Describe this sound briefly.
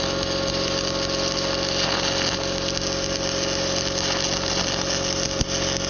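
Stick welding arc crackling steadily as the electrode burns along a weld bead, with a steady hum underneath.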